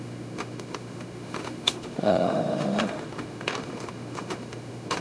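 Sharp plastic clicks and crackles from a thin blister tray as model-kit parts are pried out of their slots by hand, a few irregular snaps, the loudest about one and a half seconds in.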